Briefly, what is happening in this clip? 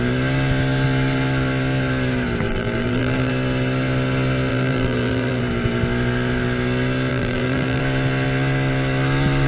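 1979 Ski-Doo Blizzard 5500 snowmobile's two-stroke engine running.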